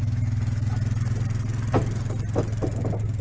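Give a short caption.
Four-wheel-drive ATV engine running steadily as the quad drives past towing a two-wheeled wooden log trailer, getting louder as it comes near and easing off as it moves away down the trail.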